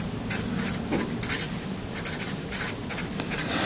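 Black marker writing on paper: a run of short, light scratching strokes as words and an arrow are written out by hand.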